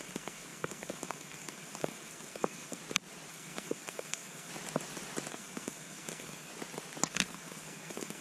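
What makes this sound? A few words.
rain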